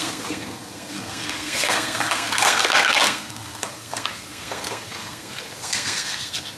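Pages of a spiral-bound sketchbook being turned by hand: a paper rustle about two seconds in and a louder, longer one about three seconds in, then a few light brushes and taps as the hand smooths the page.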